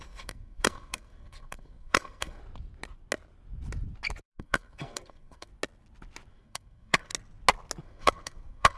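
Pickleball paddle hitting a plastic pickleball in a fast wall rally: a string of sharp pops from paddle strikes and the ball rebounding off the wall and the hard court, coming quicker near the end. A brief low rumble about four seconds in.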